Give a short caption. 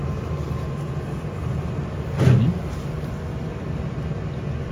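Steady low background hum.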